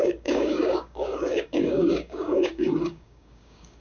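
Thin stick dragged through wet acrylic paint across a canvas in quick short strokes, a soft scraping about twice a second that stops a little before the end, followed by one faint click.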